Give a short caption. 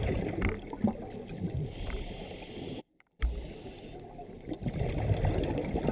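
Scuba diver breathing through a regulator underwater.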